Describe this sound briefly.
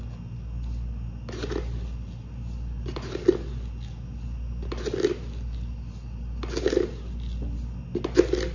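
White granulated sugar being scooped out for measuring.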